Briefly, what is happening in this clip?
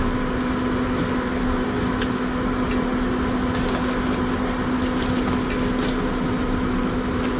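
A steady machine hum holding a constant low tone.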